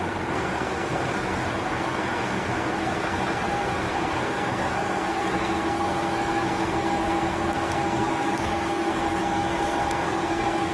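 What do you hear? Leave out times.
HMT L22TP turret lathe drilling: the spindle turns the chucked workpiece while a twist drill in the turret feeds in under a flood of splashing coolant.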